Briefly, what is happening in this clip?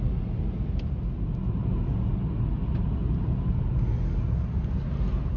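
A car driving along a road, heard from inside the cabin: a steady low rumble of tyre and engine noise.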